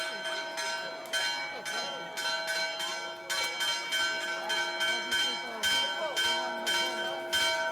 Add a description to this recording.
Chuva de cavacas e sinos nas Festas de S. Gonçalinho